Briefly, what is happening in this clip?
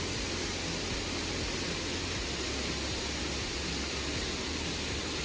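Phurlijharan waterfall in heavy, muddy flow: a steady, loud rush of falling water.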